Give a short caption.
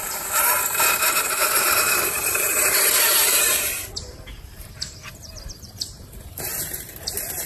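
RC4WD TF2 scale crawler's electric motor and gears whining.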